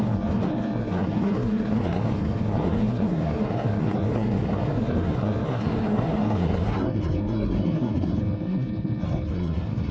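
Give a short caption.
Naked sport motorcycle with a full aftermarket exhaust running at highway speed. Heavy wind noise buffets the microphone over the engine's steady drone, which slowly falls in pitch as the bike eases off.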